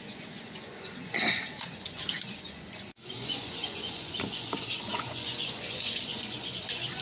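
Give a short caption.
Wet raw fish pieces scrubbed by hand with salt on a rough concrete slab to clean them: a scratchy rasping scrub that comes in several bouts, with water trickling and splashing.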